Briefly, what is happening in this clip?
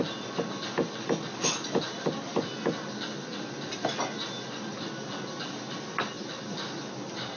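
Knife chopping cucumber on a cutting board.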